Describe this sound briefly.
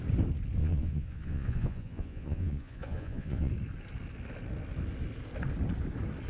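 Wind buffeting a GoPro Hero7 Black's microphone on a descending mountain bike, with the tyres crunching over a loose dirt and gravel trail and frequent knocks and rattles from the bike hitting bumps.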